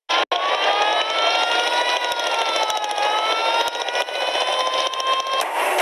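A loud, high horn blast held for about five seconds, its pitch slowly rising and falling, over a noisy background with a few sharp clicks; it cuts off just before the end.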